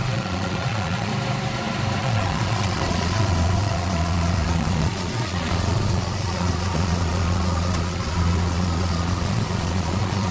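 Go-kart engines running steadily on the track, heard from a kart's seat: an even engine drone with little change in pitch.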